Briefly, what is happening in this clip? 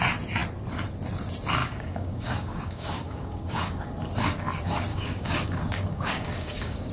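Bulldog panting hard as she pushes her ball through snow, with a run of short, irregular breaths and scuffs; she is tired out from play.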